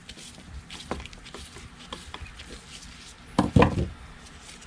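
Small clicks and taps of tools and plastic carburetor parts handled on a wooden workbench. There is a sharp click at the very start and a louder clatter about three and a half seconds in, as parts and a screwdriver are set down.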